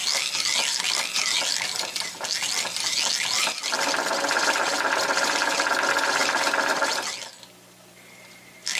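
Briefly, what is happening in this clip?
Techsew 1460 industrial sewing machine stitching through a strap of webbing, driven through a 3:1 speed reducer: it sews in several runs of rapid needle strokes separated by short pauses.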